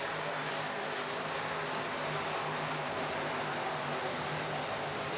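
A field of dirt-track modified race cars with V8 engines running together at racing speed, a steady wall of engine noise.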